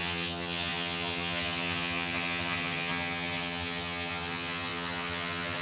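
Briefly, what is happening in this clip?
Tractor diesel engine running hard under heavy load, typical of a tractor tug-of-war pull.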